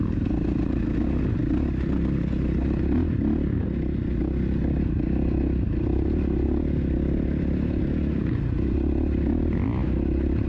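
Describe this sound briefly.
Yamaha Banshee 350 ATV's two-stroke twin engine running steadily and loudly while riding a trail, with rattles and clatter from the machine.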